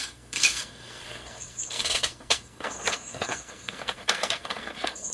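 Hard plastic model-kit parts handled off-camera: a run of irregular clicks, rattles and rustles. A small bell rings thinly three times, likely the cat's collar bell.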